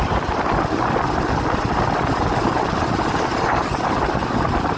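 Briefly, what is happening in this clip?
Wind rushing over the microphone mixed with steady road and engine noise from a moving vehicle in strong wind.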